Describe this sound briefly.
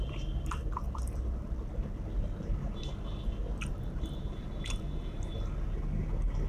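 Close-up eating sounds: fingers mixing and picking at rice and fish curry on a stainless steel plate, a soft wet squishing with many small clicks and taps against the metal, along with chewing.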